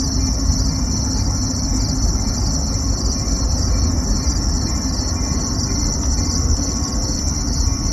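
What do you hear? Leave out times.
Crickets chirping in a steady high trill over a low, even rumble.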